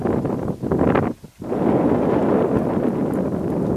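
Wind blowing across the microphone outdoors, a steady rushing noise that cuts out briefly about one and a half seconds in and then carries on.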